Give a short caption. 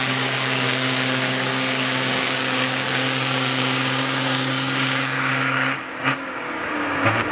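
John Deere 4455 tractor's six-cylinder turbo diesel running hard under load, pulling a weight-transfer sled.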